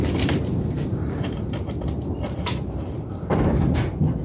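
ATV engine parts being handled on the bench: a few light clicks and one dull knock about three seconds in, over a steady low rumble.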